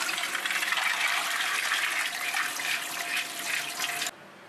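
Water pouring and splashing into a stainless steel colander in a steel sink as soaked dried corn kernels are strained. It cuts off suddenly about four seconds in.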